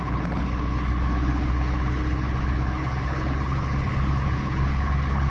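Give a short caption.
Tractor engine running steadily under load while the tractor drives along a dirt field track, heard close to the front wheel.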